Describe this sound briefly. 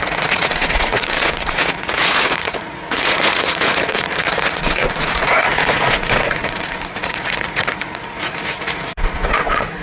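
Plastic treat packaging crinkling and rustling in several stretches as it is handled and opened, with scattered sharp clicks and knocks of hard treats and a plastic container between them.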